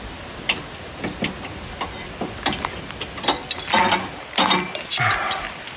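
Irregular light metallic ticks and clinks of a 13 mm wrench working the nuts on a riding mower's threaded deck-lift rod, with a few louder clinks about three and a half and four and a half seconds in.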